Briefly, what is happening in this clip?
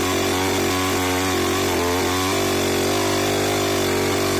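Petrol chainsaw running continuously.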